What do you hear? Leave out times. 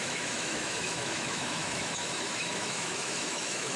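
Ride-on miniature train running along its narrow-gauge track, heard from on board.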